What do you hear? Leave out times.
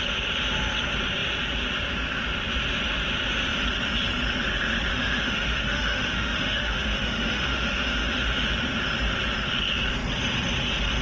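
Wind rushing over an action camera's microphone during a skydive descent: a steady rushing noise that swells slightly now and then.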